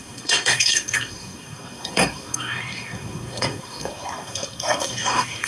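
Thick milk pouring and dripping from a steel pan into glass cups, with a few sharp clinks of the metal pan against the glass rims, about a second, two and three and a half seconds in.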